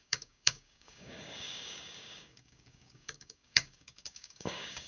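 A handful of separate computer keyboard keystrokes, the sharpest one near the end, with a faint soft hiss between them about a second in.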